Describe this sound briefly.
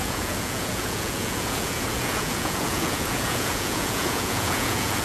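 A swollen, muddy river in flood rushes and churns over the ground and around tree trunks.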